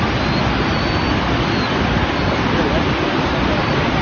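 Niagara Falls' water pouring down close by: a loud, steady rush of noise with no letup.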